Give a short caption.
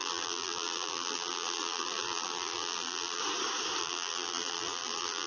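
Water rushing steadily over a low concrete weir.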